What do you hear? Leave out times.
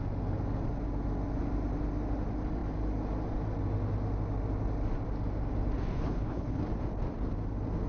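Motorcycle engine running steadily while riding, its note slowly rising and falling, over a heavy low rumble.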